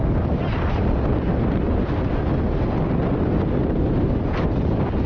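Steady rush of wind over the microphone of a Yamaha sport bike riding at highway speed, loud enough to cover the engine.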